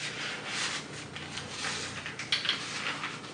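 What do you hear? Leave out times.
Irregular rubbing and scraping as a gel underarm pad is worked off the top of a crutch, with a couple of small clicks.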